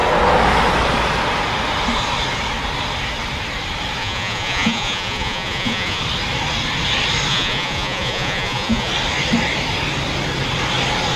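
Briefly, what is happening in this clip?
Eurofighter Typhoon's twin Eurojet EJ200 turbofan engines running on the ground at low power.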